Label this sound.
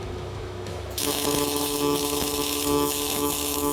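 MIG welder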